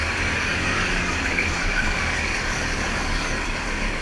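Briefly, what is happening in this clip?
Indoor rental go-kart running at speed on a lap, heard from onboard: a steady motor and rushing noise that rises and falls gently as the kart speeds up and slows, with a low rumble swelling now and then.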